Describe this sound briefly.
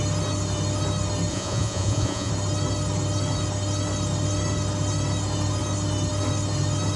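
Zanussi ZWF16070W1 front-loading washing machine spinning its drum.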